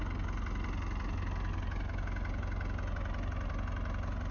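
Old Massey Ferguson tractor engine idling steadily, with a fast, even clatter.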